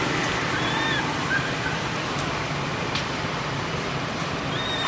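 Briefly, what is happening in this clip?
Steady outdoor background noise like distant traffic.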